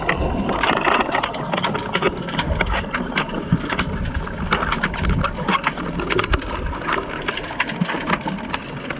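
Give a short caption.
Muffled underwater sound: water moving and gurgling, with many sharp clicks and crackles throughout.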